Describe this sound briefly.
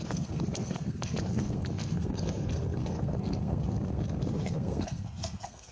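Hooves of a group of horses moving over grass turf.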